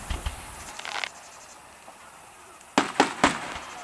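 Aerial fireworks shells bursting: a run of small sharp pops in the first second, then three loud bangs in quick succession about three seconds in, and another loud bang right at the end.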